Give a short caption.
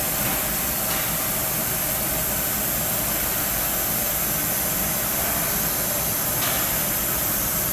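Bystronic BySpeed Pro 3015 CNC laser cutter cutting sheet metal: a steady hiss from the cutting head with machine hum underneath.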